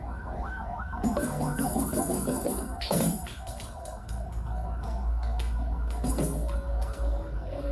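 Emergency vehicle siren on a yelp cycle, its pitch rising and falling about three times a second. Three sharp hits fall in the middle, near the end and just before the end.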